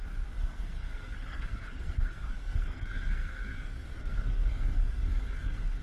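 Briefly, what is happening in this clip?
Wind buffeting the microphone with a steady low rumble, over a faint, steady high-pitched whine, with a few light knocks.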